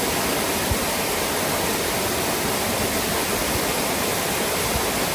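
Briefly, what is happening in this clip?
Running water rushing steadily, a forest stream or waterfall, its tone changing abruptly a few times along the way.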